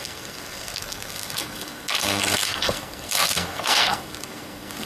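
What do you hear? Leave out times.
High-voltage electrical arcing from a microwave oven transformer across a Dell motherboard, burning into the board: harsh crackling and buzzing bursts that start and stop irregularly as the probe touches and lifts, over a faint mains hum.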